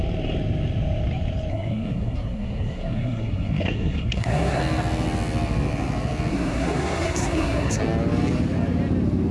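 Low rumble of motorcycle engines running, with people's voices mixed in. About halfway the sound changes abruptly to a brighter mix, with engine notes rising and falling among the voices.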